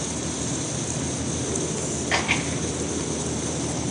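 Pop-up MP rotator sprinkler head spraying its multiple rotating streams of water, a steady hiss over a steady low rumble. Its nozzle has just been cleared of a small rock clog.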